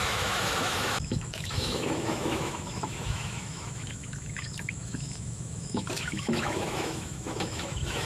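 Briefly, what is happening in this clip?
Small wet fish being lifted from a basin of water and laid on a metal plate: trickling and dripping water with light taps and clicks against the metal.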